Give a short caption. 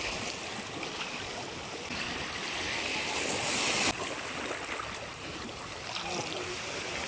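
Small sea waves washing in over a rocky shore and surging through a narrow channel between the rocks, the rush of water swelling and falling back several times.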